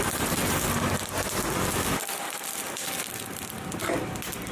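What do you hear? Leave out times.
Lump charcoal crackling and popping with many sharp little snaps as freshly added pieces catch on glowing embers in a grill pit.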